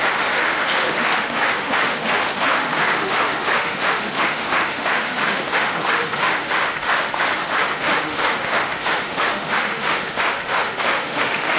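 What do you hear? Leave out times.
A large crowd applauding.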